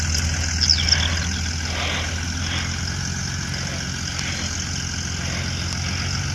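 Distant farm tractor engine running with a steady low hum as it pulls a fertilizer spreader across the field. A few high bird chirps about half a second in.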